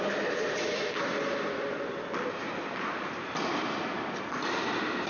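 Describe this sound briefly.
Tennis balls being struck by rackets and bouncing on an indoor hard court, irregular sharp hits that echo in the large hall.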